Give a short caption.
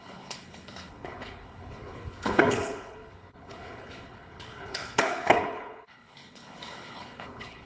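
Freestyle scooter landing tricks on a concrete floor.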